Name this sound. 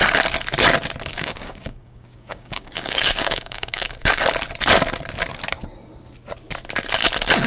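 card pack wrapper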